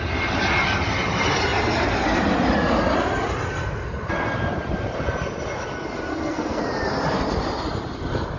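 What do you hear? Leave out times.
Turbine-engined airliner passing low directly overhead on final approach to land.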